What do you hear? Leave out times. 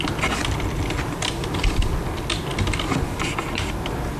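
Computer keyboard being typed on.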